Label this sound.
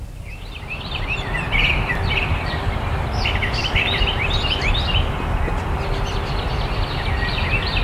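birds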